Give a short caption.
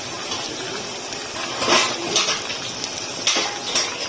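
Boondi (gram-flour batter drops) frying in hot ghee in a metal pan: a steady sizzle.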